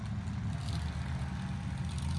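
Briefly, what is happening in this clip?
Engines of lifted four-wheel-drive mud trucks revving hard as they drive through deep mud, the pitch climbing and falling again and again as the drivers work the throttle.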